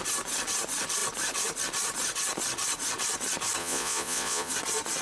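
Silky BigBoy 2000 folding pruning saw cutting through a thin log in rapid, even push-pull strokes, about four a second.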